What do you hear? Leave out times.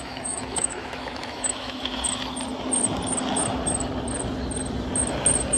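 HO-scale model train running along the track, a steady rumbling whir.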